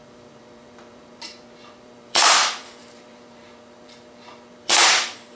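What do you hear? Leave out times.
Solenoid-valve air cannon firing quarter-inch steel BBs into an LCD monitor.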